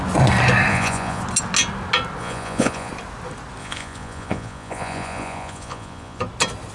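Sharp metallic clinks from a breaker bar and socket shifting on a rust-seized brake caliper bracket bolt. There are about half a dozen separate clinks spread over several seconds, and the bolt is not breaking loose.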